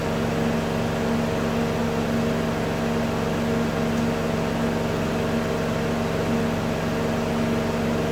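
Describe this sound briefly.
Melag Vacuclav benchtop autoclave running a cycle.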